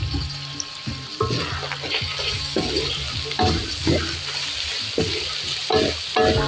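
A wooden spatula stirring and scraping ground pork with diced carrots, potato and bell pepper in a metal wok as the food sizzles. Irregular scraping strokes, the two loudest near the end.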